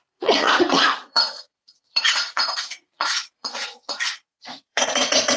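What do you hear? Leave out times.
A metal spoon scraping and clinking against a dark wok-style pan, emptying a cooked chili paste into a mixer-grinder jar.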